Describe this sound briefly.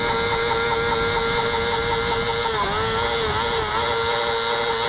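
Motorcycle engine held at high revs in a standing burnout, the bike stood upright on its rear wheel with the tire spinning against the pavement.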